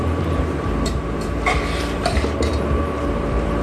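Perforated metal spatula stirring chopped vegetables in a stainless steel pot, scraping and clinking against the metal with a few sharper clinks, over a steady low hum.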